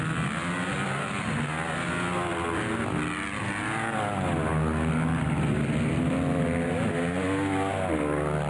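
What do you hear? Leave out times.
Small racing engine on an ice track, revving hard. Its pitch climbs and drops again and again as the vehicle accelerates, shifts gear and slows for the turns.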